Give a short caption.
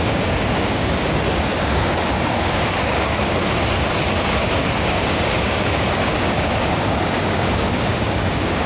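Steady rush of a mountain creek running over rocks.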